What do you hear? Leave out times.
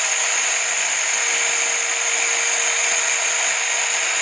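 Electric drill mounted in a stand as a homemade drum sander, its motor running at a steady whine while the small sanding drum rubs along the edges of fibreboard cut-outs.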